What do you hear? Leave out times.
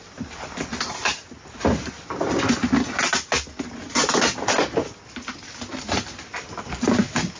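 Plastic wrapping film being pulled and crinkled off a stack of red plastic basins, with irregular rustling and a few sharp knocks as the basins are handled and pulled apart.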